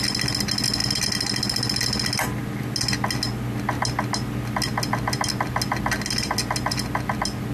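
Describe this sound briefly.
Failing 2.5-inch laptop hard drive in a docking station, its heads clicking and ticking in fast irregular runs over a steady high whine and low hum: the clicking of a drive that is failing.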